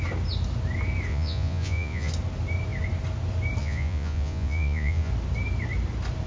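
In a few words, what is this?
bird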